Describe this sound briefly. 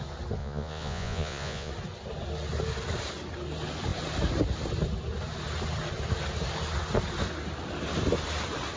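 A boat's engine runs steadily under way with a low hum, with wind buffeting the microphone and water rushing and slapping against the hull.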